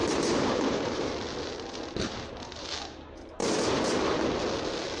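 Fireworks display: aerial shells bursting in quick volleys of sharp bangs, one right at the start and another about three and a half seconds in, with a single bang in between, each volley trailing off slowly.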